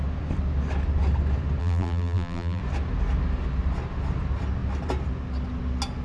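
Small metallic clicks and taps from a screwdriver working the wire terminals inside the base of a rice cooker, with a quick run of clicks near the end, over a steady low hum.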